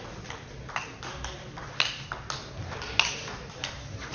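Table tennis rally: sharp, short clicks of the ball striking the bats and bouncing on the table, a hit or bounce roughly every half second to second.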